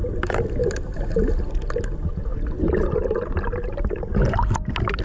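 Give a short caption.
Water gurgling and bubbling around a camera held underwater, as a diver fins through weeds, with scattered sharp clicks and knocks.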